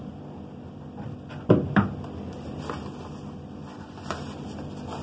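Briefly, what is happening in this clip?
Paper flour bag rustling and crinkling in the hand as flour is poured from it into a metal sieve, with scattered soft knocks and taps.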